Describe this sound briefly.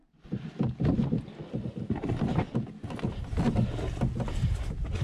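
Irregular footsteps and knocks over rocks, with rustling and handling noise from someone picking their way across slick boulders.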